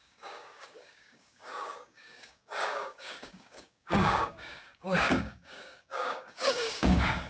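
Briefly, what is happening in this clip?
A man's heavy, gasping breaths from hard exercise.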